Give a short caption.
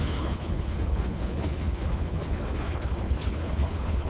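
Steady low drone of a coach bus cruising on a highway, its engine and tyre noise heard from inside the cabin.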